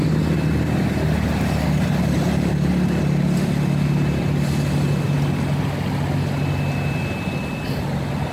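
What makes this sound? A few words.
vehicle engine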